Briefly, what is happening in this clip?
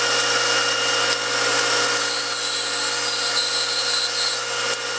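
Vertical band saw running steadily, its blade cutting through blocks of wood.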